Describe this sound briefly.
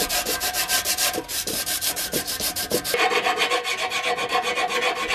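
Sheet-metal control panel parts of an old Yanmar dozer shovel being sanded by hand with an abrasive pad, in fast back-and-forth rubbing strokes.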